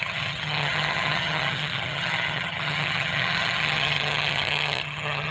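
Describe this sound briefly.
Several demolition-derby cars' engines running hard and revving as the cars push and ram into each other.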